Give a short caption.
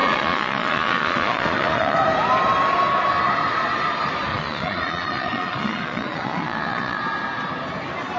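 Crowd of spectators cheering, with children shouting, in a large indoor sports hall during a roller-skating race.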